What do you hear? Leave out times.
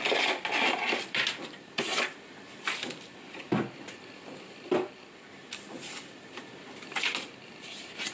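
Unboxing handling noise: a cardboard box being opened and the plastic-wrapped sound bar slid out, with rustling and crinkling of the plastic wrap and irregular clicks and scrapes. Two sharp knocks.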